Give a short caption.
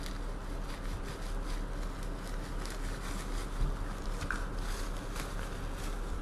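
Plastic wrapping rustling and crinkling as it is cut with a knife and pulled off a small jar, with scattered small crackles over a steady low hum.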